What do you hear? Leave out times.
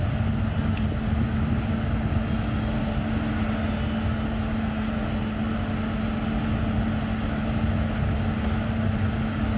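LiuGong crawler excavator's diesel engine running steadily with a constant hum while the machine digs sand.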